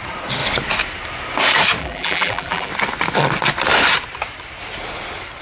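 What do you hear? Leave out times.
A tapered roller pinion bearing, its bore sanded out to make a slip-fit dummy bearing for setting pinion depth, slid by hand on a Ford 8.8 pinion gear's shaft. A few light metal clicks come first.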